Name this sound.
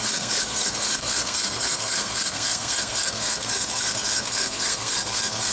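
air engine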